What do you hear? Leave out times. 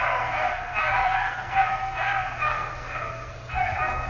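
A pack of rabbit hounds baying in chorus while running a swamp rabbit.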